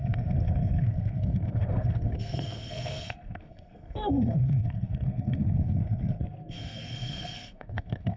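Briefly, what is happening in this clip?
Scuba diver breathing through a regulator underwater.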